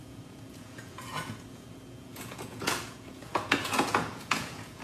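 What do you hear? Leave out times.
A metal utensil scraping and knocking against a metal baking sheet as a baked calzone is pried loose and slid off the pan.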